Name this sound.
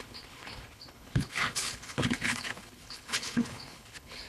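insect, pouring soil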